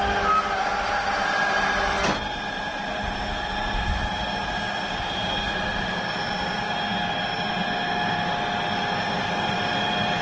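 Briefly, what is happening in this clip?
Machinery running with a steady whine of several held tones over a low rumble.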